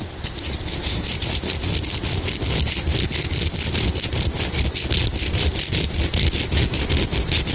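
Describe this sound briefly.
A small hand file sharpening a fishing lure's hook.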